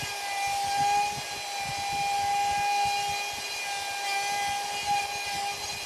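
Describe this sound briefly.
Electric router running with a steady high whine, its cutter routing a recess out of a chipboard saw table top.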